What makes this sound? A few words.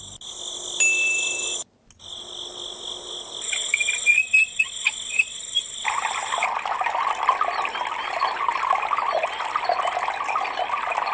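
water spray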